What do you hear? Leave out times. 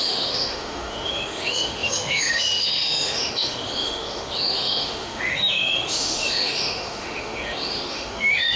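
Birds singing.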